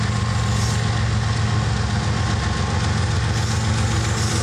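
Diesel-electric freight locomotives, a Canadian Pacific GE ES44AC leading a Soo Line unit, running at close range as they pass slowly. Their engines make a steady, loud low drone.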